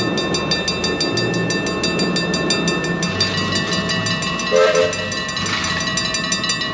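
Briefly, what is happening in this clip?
Level-crossing warning bells ringing rapidly and steadily while a miniature park train carrying riders rumbles past on the track.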